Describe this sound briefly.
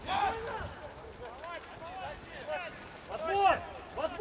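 Footballers' shouts and calls across an outdoor pitch during play, in several bursts.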